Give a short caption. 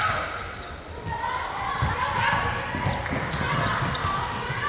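Sounds of live basketball play on a hardwood court: a basketball bouncing, short squeaks of sneakers, and players' voices calling out across the hall.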